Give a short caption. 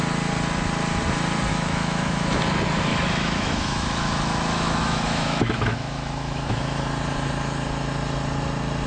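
An engine running steadily at a constant speed, a continuous drone with a fixed pitch.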